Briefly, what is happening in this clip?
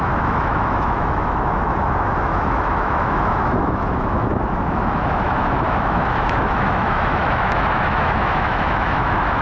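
Steady road noise of a car driving on wet pavement: a constant hiss of tyres with engine and drivetrain rumble beneath.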